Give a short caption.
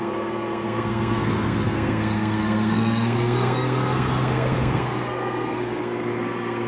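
Heavy diesel engine running under load and revving, its pitch rising and falling.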